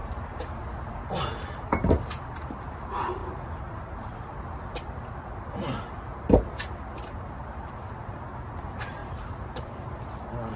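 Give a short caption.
Dumbbells knocking against the ground during dumbbell push-ups and rows.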